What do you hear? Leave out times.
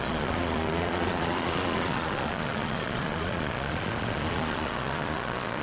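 City street traffic: a steady wash of passing vehicles, the engine and tyre rumble swelling and easing as they go by.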